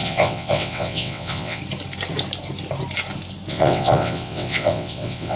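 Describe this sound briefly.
Wooden spoon stirring a thick, wet roux as milk is worked in, in a stainless steel saucepan: irregular squelching and scraping, with short knocks of the spoon against the pan that ring briefly. A faint steady hum runs underneath.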